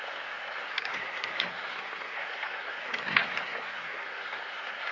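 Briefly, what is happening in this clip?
Shallow creek water running and trickling over rocks, a steady rushing hiss.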